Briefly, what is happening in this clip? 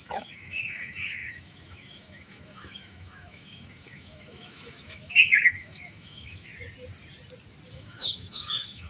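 Steady high-pitched chorus of crickets.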